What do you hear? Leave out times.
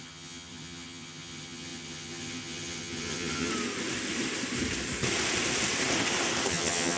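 A plastic kayak used as a sled, carrying riders down a snowy slope, its hull hissing over the snow and growing steadily louder as it approaches.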